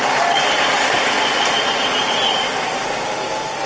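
Steady road traffic and engine noise heard from inside a car, slowly fading, with two faint clicks in the first second or so.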